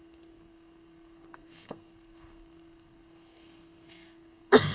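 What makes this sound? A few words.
click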